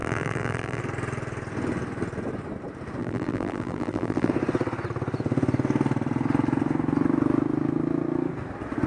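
Motorcycle engine running under way, heard from the pillion seat, getting louder from about three and a half seconds in and easing off near the end.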